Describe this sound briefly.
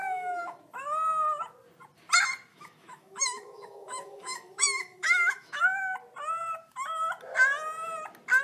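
A husky-type puppy howling: a run of about a dozen short, high-pitched howls, each rising and falling in pitch.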